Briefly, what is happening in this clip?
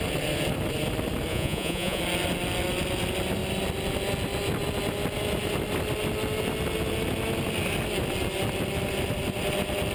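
Onboard sound of a vintage open-wheel race car's engine running hard under racing load.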